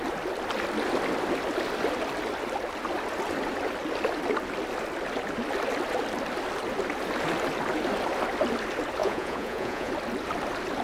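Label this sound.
stream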